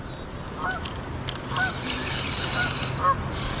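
Spinning reel being cranked to bring up a hooked crappie, a faint whir over a steady low hum and wind and water noise. Three short honks from distant birds sound over it.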